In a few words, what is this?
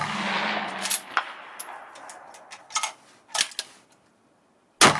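rifle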